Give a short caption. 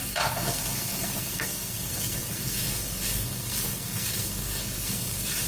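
Shredded chicken and sliced mushrooms frying in a non-stick pan with a steady light sizzle, stirred and scraped with a spatula.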